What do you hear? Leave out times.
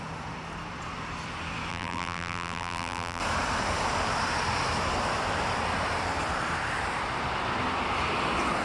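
Steady road traffic noise from cars on a nearby highway, swelling and easing as vehicles pass.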